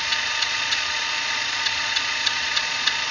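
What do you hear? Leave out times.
Commodore 1541 floppy disk drive with its cover off, formatting a disk under JiffyDOS.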